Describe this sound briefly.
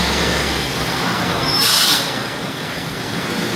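São Paulo Metro Line 1 train standing at the platform: a steady mechanical hum and platform noise.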